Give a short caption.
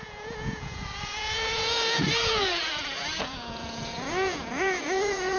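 Small nitro RC car engine (HoBao Hyper VS2) running at high revs and revving up and down under throttle.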